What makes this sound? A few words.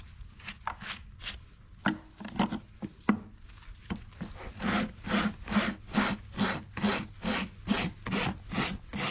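hoof rasp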